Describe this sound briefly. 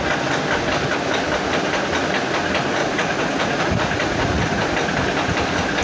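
Wire whisk beating thick gram-flour batter in a plastic bowl: a steady hiss with many quick small ticks.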